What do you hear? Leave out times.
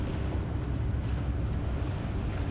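A concrete mixer's engine running steadily, with a few sharp knocks and clanks scattered through it.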